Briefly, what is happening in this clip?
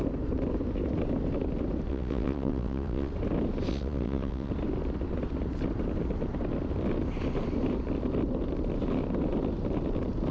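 Wind buffeting a GoPro's microphone while riding a bike: a steady low rush, with a few faint ticks.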